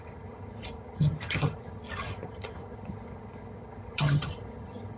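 Handling noises from a flexible blue cutting mat being picked up and moved: a few soft knocks and rustles a little over a second in, then a louder short thump about four seconds in as it is laid down over paper.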